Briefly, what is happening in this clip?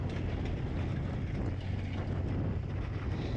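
Wind on the microphone over the steady low drone of a Kubota utility vehicle's engine idling, with scattered crunches of boots on broken ice.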